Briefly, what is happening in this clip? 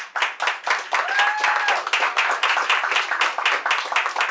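A small audience applauding with fast, dense clapping.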